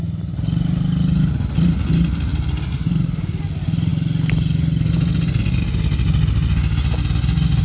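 ATV engine running steadily at low throttle, with a fine rapid pulse and a small swell in the engine note about one to two seconds in.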